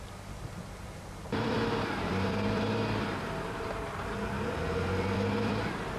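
Engine of a heavy work machine running under varying load, its pitch rising and falling. The engine starts abruptly about a second in, over a faint low hum.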